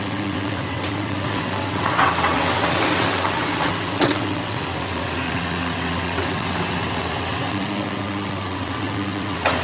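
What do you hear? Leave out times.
Caterpillar high-reach demolition excavator's diesel engine running steadily, its pitch shifting as the arm works.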